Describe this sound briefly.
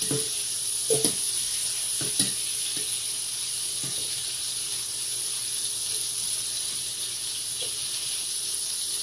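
Shrimp frying in hot butter in a skillet: a steady, faint sizzle.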